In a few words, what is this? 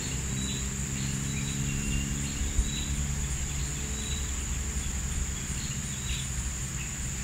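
bird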